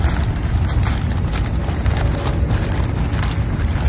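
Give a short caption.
A plastic packet crinkling and rustling as anise seed is shaken out of it into a bucket of corn bait, with scattered short clicks and crackles of handling. A steady low rumble runs underneath.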